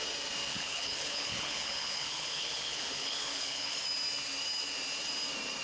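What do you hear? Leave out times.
Small electric multirotor drone hovering and manoeuvring, its motors and propellers making a steady high whine that wavers slightly in pitch as the throttle changes.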